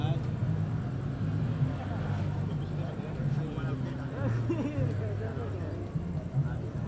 GRabaciòn en la plaza central.